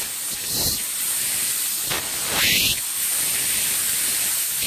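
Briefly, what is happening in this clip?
Fiber laser tube cutting machine cutting a metal tube: a steady hiss from the cutting head.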